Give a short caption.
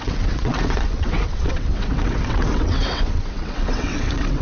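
E-mountain bike ridden down a rocky trail: a steady low wind rumble on the microphone, with tyres crunching over stones and the bike clicking and clattering over bumps.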